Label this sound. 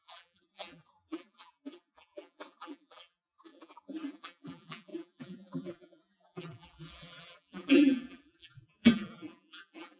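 chewing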